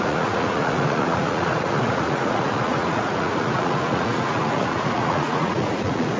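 Steady rushing of a flowing river, an even unbroken hiss of water.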